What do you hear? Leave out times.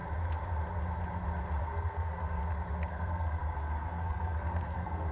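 Steady cabin noise inside an Airbus A319 in flight, heard from a seat over the wing. Engines and airflow make a constant low rumble with a few steady tones above it.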